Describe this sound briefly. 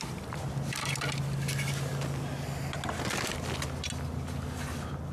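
A hooked largemouth bass splashing at the surface beside a kayak as it is played in and scooped into a landing net, with scattered short splashes and knocks and rattles of gear. A steady low hum runs underneath.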